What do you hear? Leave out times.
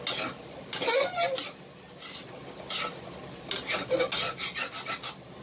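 Metal spatula scraping and clanking against a stainless steel pan as fried rice with vegetables is stirred and tossed, in irregular strokes over a faint sizzle.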